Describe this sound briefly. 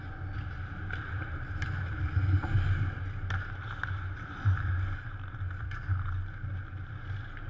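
Indoor ice rink during a hockey game: a steady hum over a low rumble.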